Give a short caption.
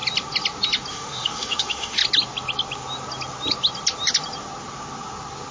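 A flock of European goldfinches twittering and calling.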